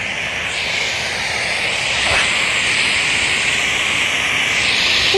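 Steady hiss of packed snow scraping under a person's clothes as they slide down a steep snowy slope on their backside. Near the end a man lets out a long, loud whoop that falls in pitch.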